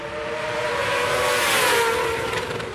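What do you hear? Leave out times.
Motorcycle engine: a rising rush of revving that swells and eases off.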